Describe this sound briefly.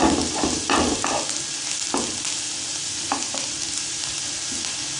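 Chopped onion, garlic, ginger and green chilli sizzling in hot mustard oil in a non-stick pan as they fry to golden.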